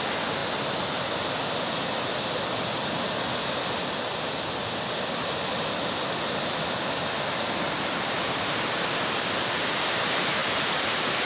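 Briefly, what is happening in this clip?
Muddy floodwater pouring over the spillway of an overflowing small dam: a steady, even rush of falling water.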